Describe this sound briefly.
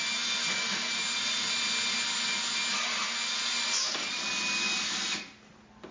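Ridgid cordless drill running steadily under load, boring a hole through an ATV's plastic body panel, with a steady high whine over the motor noise.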